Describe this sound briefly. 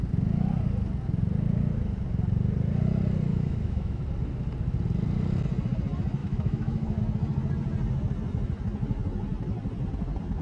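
Yamaha scooter's engine running at low speed while creeping through stopped traffic.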